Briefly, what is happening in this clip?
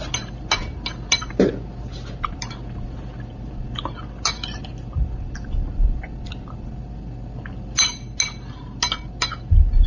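Metal spoon clinking against a bowl while scooping food.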